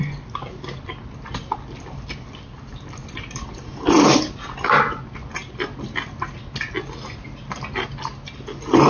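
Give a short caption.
Close-up eating sounds: wet chewing and lip smacks throughout.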